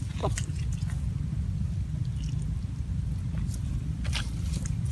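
Steady low rumble with a few brief scattered rustles and clicks as a woven bamboo basket trap is handled and left standing in dry grass.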